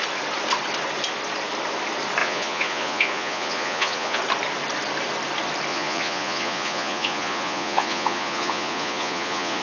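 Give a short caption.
Steady running water in a fish tank, with frequent small splashes and drips plinking on the surface.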